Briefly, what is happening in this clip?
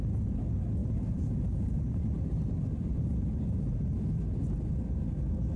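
Airbus A320 passenger-cabin noise in the climb after takeoff: the steady, loud, low rumble of the jet engines and rushing air, with a faint steady hum above it.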